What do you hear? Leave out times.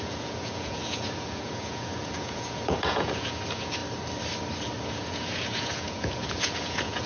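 Banana leaf rustling and rubbing as it is rolled around the glutinous rice mixture on a wooden board and its ends are folded by hand.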